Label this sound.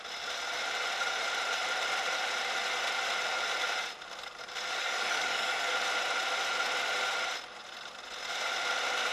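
drill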